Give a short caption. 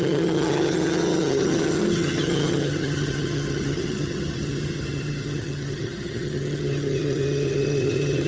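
Motorcycle engine accelerating in three pulls.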